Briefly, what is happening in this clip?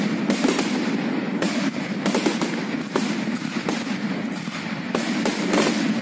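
Aerial fireworks going off in a rapid, unbroken barrage of bangs and crackles.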